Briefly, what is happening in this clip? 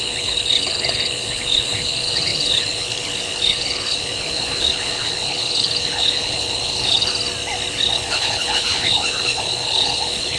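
Evening chorus of insects and frogs.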